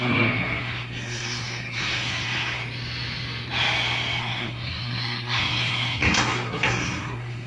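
Heavy, forceful breathing through a set on a Nautilus leg press machine. Near the end come two sharp clanks, half a second apart, as the weight stack is set down, over a steady low hum.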